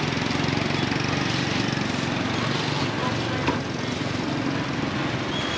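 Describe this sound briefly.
A small engine running steadily at a low, rapid pulse over street-side noise.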